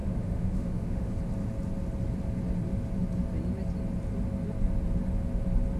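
Steady low rumble of wind buffeting the microphone on an open boat, with a constant faint hum underneath.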